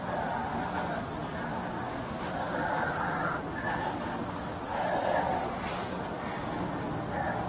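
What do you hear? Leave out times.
Steady high-pitched drone of insects trilling.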